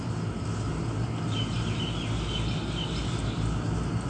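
Steady low machine hum, with a bird chirping a quick run of short high notes in the middle.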